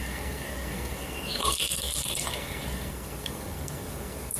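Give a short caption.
Hot caramel poured from a small pan into heatproof glass pudding cups.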